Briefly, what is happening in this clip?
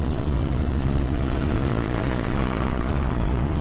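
Motor vehicle running along the road.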